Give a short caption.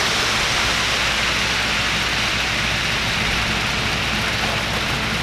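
Concrete mixer truck running while wet concrete pours down its chute into the slab form: a steady rushing hiss over a constant low engine hum.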